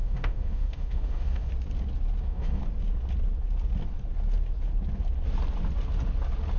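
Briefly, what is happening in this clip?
Suzuki Jimny driving along a rough off-road lane.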